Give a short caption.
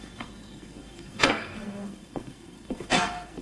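China cups, plates and cutlery clinking and knocking at a breakfast table in a few scattered strokes, the loudest.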